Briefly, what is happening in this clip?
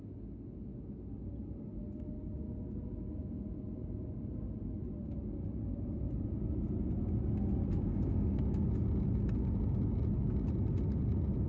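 Airbus A321neo's two Pratt & Whitney PW1133G geared turbofans spooling up to takeoff thrust, heard from inside the cabin.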